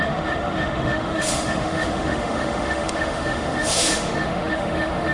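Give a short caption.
GBRf Class 66 diesel locomotive's two-stroke V12 engine running steadily as it hauls a container freight train slowly through the station.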